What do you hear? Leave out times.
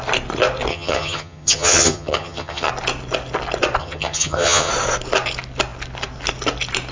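Close-miked chewing of enoki mushrooms in thick spicy red sauce.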